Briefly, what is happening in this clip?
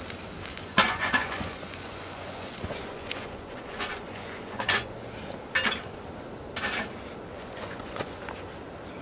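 A few light, scattered metallic clicks and taps as a hinged wire toasting rack holding a slice of bread is handled and set down on a small folding stainless-steel wood stove.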